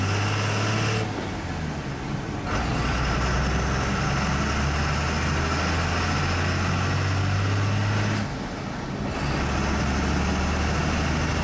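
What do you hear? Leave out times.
12-valve Cummins inline-six diesel with a VE injection pump and PowerJet Stage 2 injectors, pulling a truck through the gears, heard from inside the cab.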